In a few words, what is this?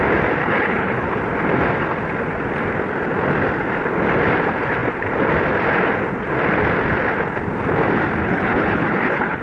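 wind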